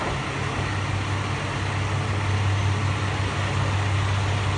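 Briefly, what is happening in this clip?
Kanto Railway Joso Line diesel railcar arriving at the platform.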